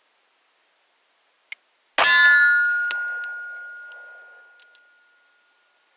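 A single 9 mm shot from a Taurus G2C pistol, the first round fired through the new gun, followed by a metallic ringing that fades over about two and a half seconds. A faint click comes just before the shot.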